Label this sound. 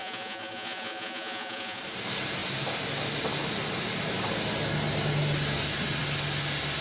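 welding torch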